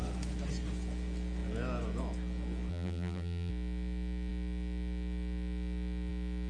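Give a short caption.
Steady electrical mains hum in the audio feed.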